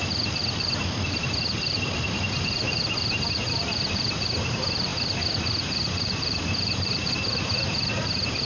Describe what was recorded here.
Sound of insects, Frogs chirping, Dog chirping, Zoom H2n MS+XY